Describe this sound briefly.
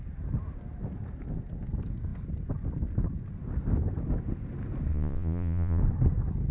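Wind buffeting the microphone over the rumble and rattle of a mountain bike rolling fast down a rough dirt trail, with many small knocks from bumps and rocks.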